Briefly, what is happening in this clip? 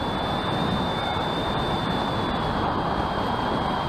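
Onboard sound of an electric RC plane in flight: a steady high whine from its brushless motor and propeller over a constant rush of wind on the microphone.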